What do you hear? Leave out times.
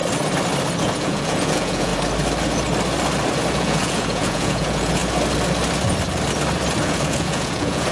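Sugar beet rescreener running steadily: engine and vibrating shaker drone, with the continuous clatter of dirt and beets tumbling off the conveyor onto the pile.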